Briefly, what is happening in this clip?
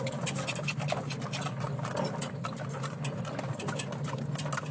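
Horse-drawn cart rolling along a gravel track: a dense, steady clatter of hooves, rattling harness and shafts, and wheels on gravel.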